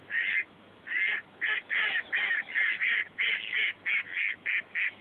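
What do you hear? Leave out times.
Ducks quacking: a few single quacks.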